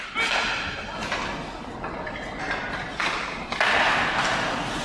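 Ice hockey play: skates scraping the ice and sticks clacking on the puck, with several sharp knocks. The loudest comes about four seconds in.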